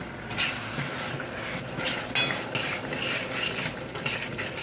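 A utensil stirring and scraping around a metal pot of bubbling tomato sauce and sofrito, with irregular clinks against the pot over a steady sizzle. A sharp clank at the very start is the loudest sound.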